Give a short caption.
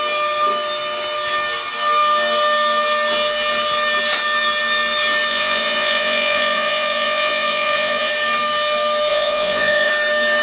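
CNC router spindle running with a steady high whine while its bit carves a relief into wood, with a rough cutting noise under the whine.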